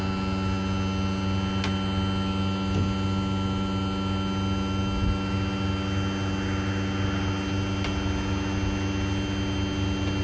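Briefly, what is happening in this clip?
Electric motor of a powered cabin door on a Cigarette 39 Top Gun powerboat, running with a steady hum as the door opens.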